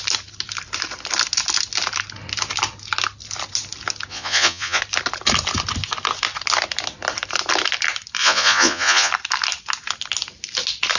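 Thin clear plastic bag crinkling and crackling in irregular bursts as hands squeeze and work a Bakugan toy out of it.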